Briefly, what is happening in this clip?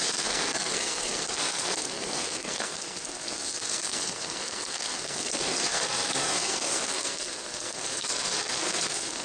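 Rain falling: a soft, even hiss with scattered drop ticks.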